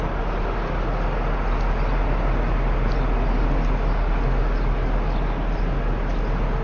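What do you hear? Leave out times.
Steady outdoor city-waterfront background rumble, with faint scattered ticks.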